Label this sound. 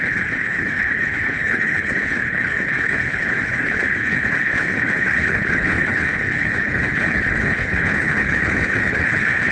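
motorcycle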